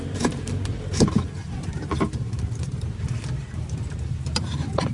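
Kitchen knife cutting chilies on a wooden cutting board: a few sharp taps of the blade on the wood at uneven intervals, over a steady low hum.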